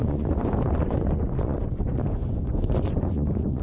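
Wind buffeting the camera's microphone, a loud, steady low rumble, with short scratchy clicks running over it.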